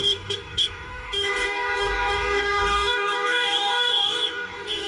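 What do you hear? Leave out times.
Many car horns honking at once, overlapping and sustained in a buzinaço, a mass honk of support from a motorcade, over the low running of car engines.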